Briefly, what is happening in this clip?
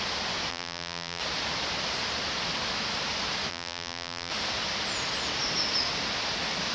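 Steady outdoor background hiss with a few short, high bird calls.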